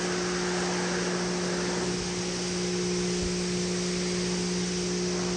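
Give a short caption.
Greenworks electric pressure washer running, its motor and pump humming steadily under the hiss of the spray striking the steel underside of a dump truck's bed.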